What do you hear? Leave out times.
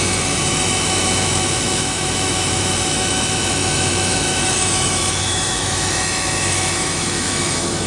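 SCM Compact 23 K throughfeed moulder running steadily, its motors and spinning cutter heads giving a loud whine made of many steady tones as wood is fed through.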